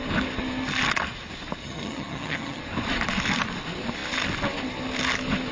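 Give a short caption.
Yamaha WaveRunner jet ski running at speed across choppy sea: a steady engine drone under the rush of wind and water, with repeated loud bursts of splashing spray as the hull hits the waves.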